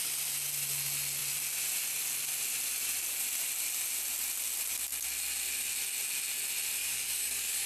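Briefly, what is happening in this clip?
Lego Technic gearbox driven by a Power Functions electric motor, running with a steady whir and gear chatter.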